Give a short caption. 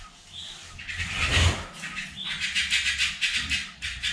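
Red mosaic canaries in a cage giving short, scattered chirps.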